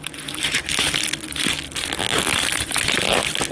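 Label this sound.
envelope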